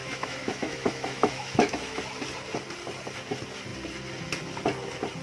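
Slotted spatula scraping and knocking against a nonstick pan as banana pieces and grated coconut are stirred, in irregular strokes, over a light sizzle of ghee.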